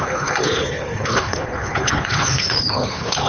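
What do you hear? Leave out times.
Metal clicks and knocks of a long-handled wrench being worked on bolts of a tractor's rear axle brake housing.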